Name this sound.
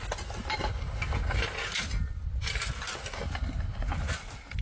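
shovel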